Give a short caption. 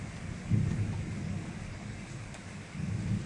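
Thunder rolling over steady rain hiss during a summer night thunderstorm.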